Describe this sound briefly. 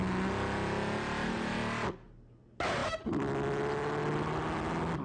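A comedian's vocal imitation of a truck through a stage microphone.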